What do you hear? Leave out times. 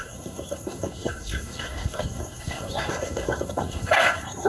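A flock of young chickens clucking while they peck at food on dirt ground, with a stream of small pecking ticks throughout.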